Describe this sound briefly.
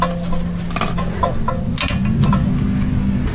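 Hand ratchet wrench clicking while the bolts of an electric parking brake servo motor on a rear brake caliper are undone.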